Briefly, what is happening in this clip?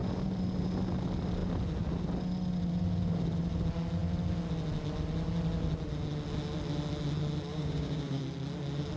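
Blade 350 QX quadcopter's four electric motors and propellers buzzing steadily in flight, heard from the onboard camera. Their pitch wavers up and down as the throttle changes.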